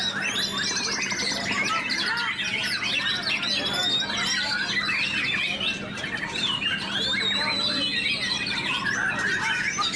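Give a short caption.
White-rumped shama singing continuously: a fast, varied stream of whistles, trills and chattering phrases, over a low steady hum.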